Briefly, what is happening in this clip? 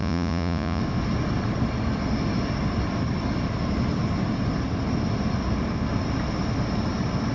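Natural gas compressor station running: a loud, steady mechanical drone heavy in the low end, with a thin high whine held above it.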